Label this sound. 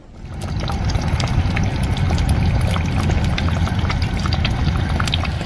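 frying eggs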